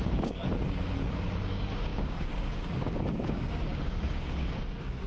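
Moving city bus heard from inside at an open window: engine running steadily, with road noise and wind rushing over the microphone.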